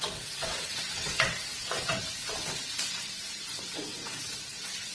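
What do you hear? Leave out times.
Chopped vegetables sizzling in a frying pan, stirred with a wooden spoon that scrapes and knocks against the pan.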